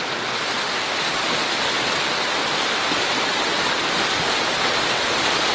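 Fast mountain river rushing through white-water rapids just below, a steady, unbroken rush of water.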